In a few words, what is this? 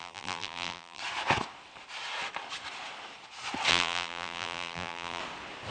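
sleeping bag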